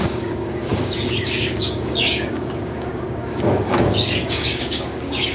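Welded wire mesh rattling and scraping against the plastic table frame as it is handled and tied on with binding wire, with a sharp knock just after the start and several short bursts of rattling.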